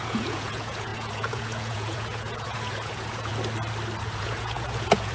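A shallow creek running steadily over rocks. Near the end come three sharp clicks as the plastic RC boat is handled.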